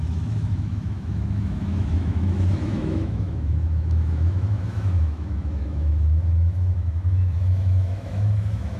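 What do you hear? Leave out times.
Loud low rumble that swells and fades irregularly.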